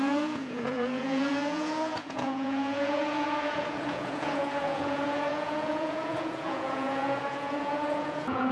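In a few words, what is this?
rally car engine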